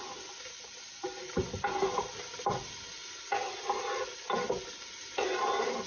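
Chopped onions sizzling as they drop into hot olive oil in a cast-iron casserole, with a series of short scrapes and knocks as the back of a knife pushes them across a wooden chopping board.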